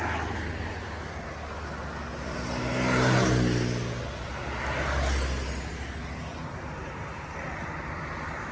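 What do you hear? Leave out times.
Sports cars driving past one after another, their engines swelling loud and fading as each goes by, with revs rising and falling; the first is a Porsche 911 GT3 RS with its flat-six.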